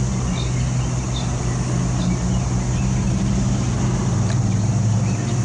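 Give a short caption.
EMD SD60E diesel locomotive idling while parked, a steady low engine hum with an even drone underneath.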